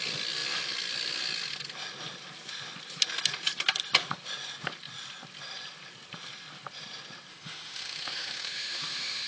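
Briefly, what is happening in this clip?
Mountain bike on a dirt trail.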